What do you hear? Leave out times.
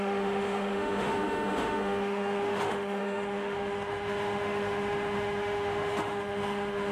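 1986 Yamaha 30 hp two-stroke outboard motor running flat out at full throttle, a loud, steady engine note.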